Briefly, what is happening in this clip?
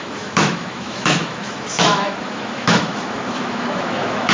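Basketball dribbled on a concrete patio floor.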